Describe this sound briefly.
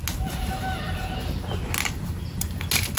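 Small knife cutting through celery stalks at the base of the plant.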